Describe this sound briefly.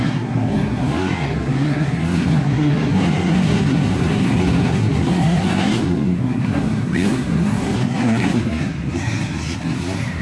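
Several youth race ATV engines revving up and down as the quads ride by, their overlapping pitches rising and falling without a break.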